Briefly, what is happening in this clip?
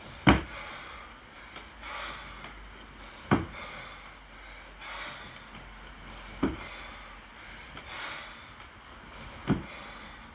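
24 kg competition kettlebell being cleaned and jerked in a steady one-arm long cycle set on a wooden platform.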